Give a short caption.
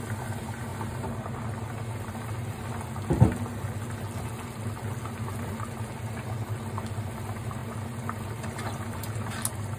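Fish-head braising liquid bubbling steadily at a simmer in a stainless steel pot. A metal ladle clinks against the pot several times.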